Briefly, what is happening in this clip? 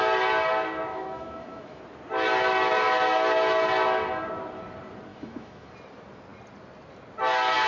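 Horn of a Kansas City Southern EMD F-unit diesel locomotive sounding five loud blasts in a long, short, long, short, long pattern as the train approaches. After the last blast the low rumble of the locomotive and train grows.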